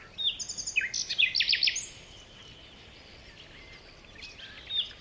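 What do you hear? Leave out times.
A small songbird singing.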